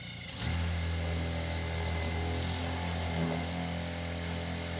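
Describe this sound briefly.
Aldi Ferrex 20V cordless impact driver boring a 32 mm paddle bit into wood, running continuously under load.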